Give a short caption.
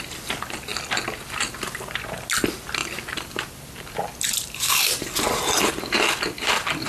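A person chewing salmon sushi close to the microphone.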